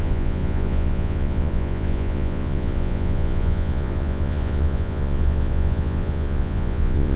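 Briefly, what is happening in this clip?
Heavy diesel engines of a dump truck and an asphalt paver running steadily and loudly.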